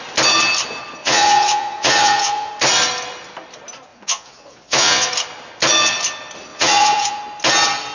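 Rapid gunshots in cowboy action shooting, about one a second with a short pause around the middle. Each shot is followed by the brief ringing clang of a struck steel target.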